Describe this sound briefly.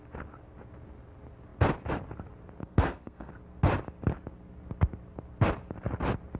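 Irregular sharp knocks and clacks of long-handled digging tools striking gravel and stones as diamond miners work the ground, sometimes single and sometimes several in quick succession, over a steady low hum.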